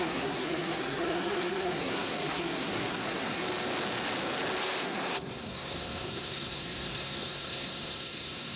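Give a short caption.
MV Agusta 675 three-cylinder race engine at racing revs.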